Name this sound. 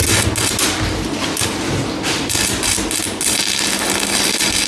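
arc welder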